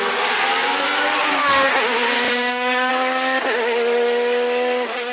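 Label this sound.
race car engine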